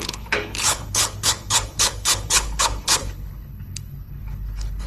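T-handle socket wrench ratcheting on a 10 mm nut: a quick run of about ten clicking strokes, roughly four a second, stopping about three seconds in, over a steady low hum.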